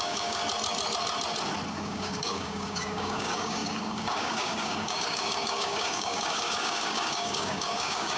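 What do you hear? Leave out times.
Hitachi Zaxis 210F excavator running while its hydraulic breaker hammers a concrete road slab in rapid, evenly repeated blows. The hammering comes in long spells.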